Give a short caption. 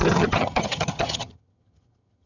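Hands squishing slime.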